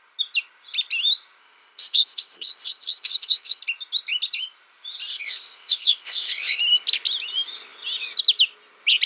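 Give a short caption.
American goldfinch twittering.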